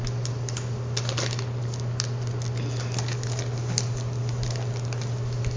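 Light, scattered clicks and crinkles of plastic food packaging being handled and set down on a wooden table, over a steady low hum.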